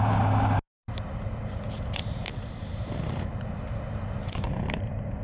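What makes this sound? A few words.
combine harvester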